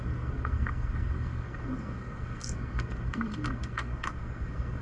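Light, scattered clicks and ticks of small metal parts and a hand tool on a Shimano Stella spinning reel as it is handled and reassembled, the sharpest click about three and a half seconds in, over a low steady hum.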